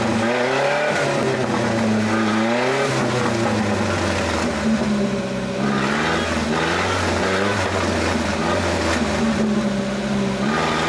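1984 Datsun/Nissan pickup's engine revving up and falling back several times, the truck mired in mud and shallow water at the lake's edge.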